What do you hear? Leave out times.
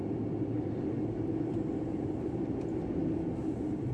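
Steady low engine and road rumble of a car heard from inside the cabin. For most of it the car sits stopped at a red light, idling.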